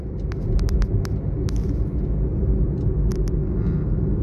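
Steady low road and engine rumble of a moving car, heard from inside the cabin, with scattered light clicks over it.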